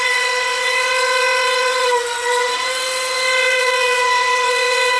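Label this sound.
power tool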